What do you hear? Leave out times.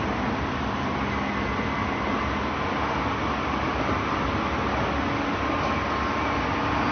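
Tsukuba Express TX-2000 series electric train running between stations, heard inside the passenger car: a steady low rumble of wheels on rail, with a faint steady whine above it.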